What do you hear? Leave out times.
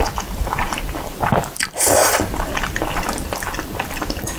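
Close-miked eating of kimchi bibim guksu.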